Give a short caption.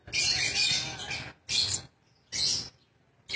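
Lovebirds chirping in short, high bursts with brief pauses between them.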